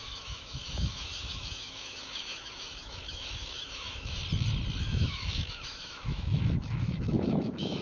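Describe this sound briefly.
Common tern colony calling: many harsh, overlapping calls throughout.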